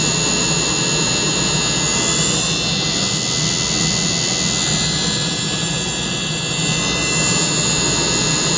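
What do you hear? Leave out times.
Steady hum and hiss of a benchtop ultrasonic cleaner running, with a small pump circulating water through its hoses.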